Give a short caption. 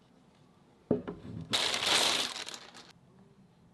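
Plastic bag and bubble-wrap sleeve crinkling as they are handled and pulled off.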